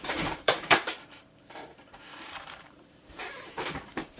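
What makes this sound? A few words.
toy missile launcher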